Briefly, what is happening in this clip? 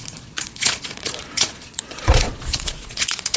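Plastic packaging wrap crinkling and tearing in short, scattered snatches as it is pulled off a boxed action figure.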